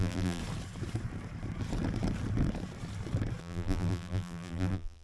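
Mountain bike riding up a dirt trail, heard from a handlebar-mounted camera: tyre noise and rattling knocks from the bike, with wind buffeting the microphone. About five seconds in it cuts off suddenly to a much quieter sound.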